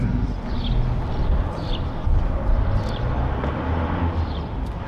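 Outdoor ambience: short high chirps of small birds, about one a second, over a steady low rumble.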